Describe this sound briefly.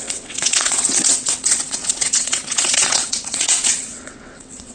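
Foil Pokémon TCG booster pack wrapper handled and torn open by hand, crinkling and crackling.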